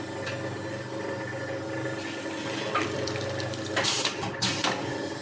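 Automatic pouch packing machine running with a steady motor hum, its pneumatic horizontal sealer giving two short hisses of air about three and a half seconds in as it seals a masala pouch.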